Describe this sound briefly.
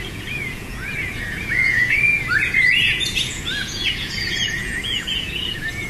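A chorus of small songbirds chirping and singing together: many short, quick, high-pitched twittering calls overlapping, growing louder and softer in waves.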